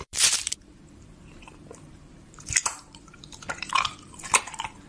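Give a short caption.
Close-miked ASMR eating: crisp food bitten and chewed into the microphone, with many loud, sharp crunches. A quiet stretch of small mouth clicks comes before the loud crunching starts, and two crunches stand out as the loudest.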